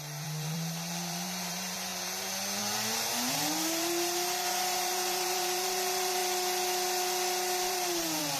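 Small high-turn brushed crawler motor spinning a wheel on a test bench, its whine rising in pitch as the throttle is opened. It holds steady at full speed, about 11,800 RPM on a 2S battery, for around four seconds, then falls in pitch near the end as it spins down.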